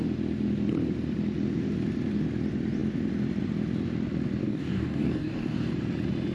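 Kawasaki Z800 motorcycle's inline-four engine running steadily as the bike rolls along at low speed.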